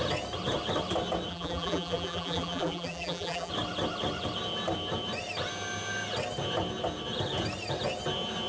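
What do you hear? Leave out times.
A computer-controlled diamond-head engraving machine at work, cutting lettering into a gold plate. Its motors whine up and down in pitch over and over as the head traces the letters.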